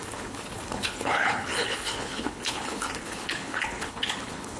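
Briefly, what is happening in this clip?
Eating hot, sauce-soaked hot pot meat with chopsticks.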